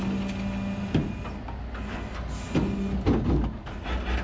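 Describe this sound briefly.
Rollback tow truck running with a steady engine hum under a long run of irregular metallic clunks and knocks, from the tilted bed being jerked to shake a wrecked car, stuck in gear, loose and off it.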